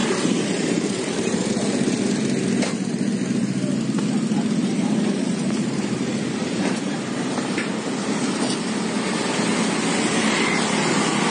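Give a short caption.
Steady road traffic noise as small motorcycles and motor scooters pass along the street, their engines swelling and fading a few times.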